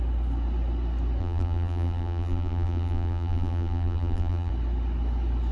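A steady low hum, with a few faint ticks as a small screwdriver turns the screw holding an M.2 SSD down to the motherboard.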